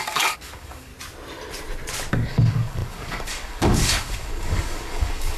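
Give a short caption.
Dishes clattering.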